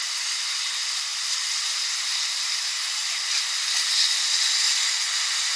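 Steady hiss of rushing whitewater around an inflatable raft running river rapids, thin with little low end, swelling slightly about three and a half to five seconds in.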